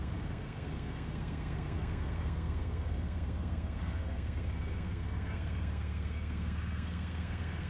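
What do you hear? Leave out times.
Auto-rickshaw's small engine running steadily under way, heard from inside the open cab with road and traffic noise around it.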